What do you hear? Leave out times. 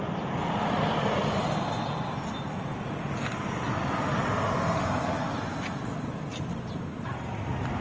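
Road traffic going by close at hand.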